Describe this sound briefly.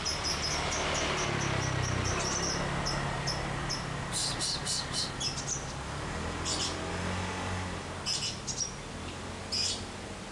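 Caged lovebirds chirping in short high-pitched calls.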